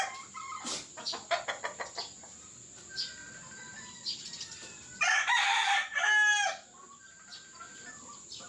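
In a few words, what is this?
rooster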